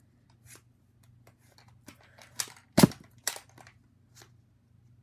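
Nerf Nite Finder spring-powered dart pistol being worked: light plastic clicks from its mechanism, then one sharp shot a little after two and a half seconds in, followed by a couple more clicks.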